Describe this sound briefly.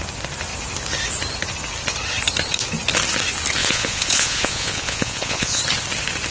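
Wood campfire crackling under a wire grill.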